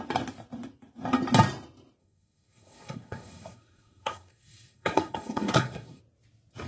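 Aluminium pressure cooker lid being fitted and closed: a series of metal clanks and scrapes in separate bursts, with a sharp click about four seconds in.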